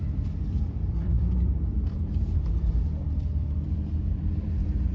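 Four-wheel drive engine running and tyres rolling through soft beach sand, heard from inside the cabin as a steady low drone.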